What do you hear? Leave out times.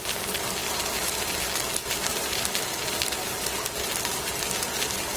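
Small whole fish sizzling steadily on aluminium foil in a pan as they grill.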